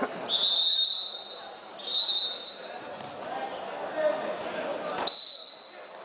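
Referee's whistle blown three times in a wrestling hall: a long blast, a short one, then another near the end. A knock comes just before the last blast, over a murmur of crowd voices.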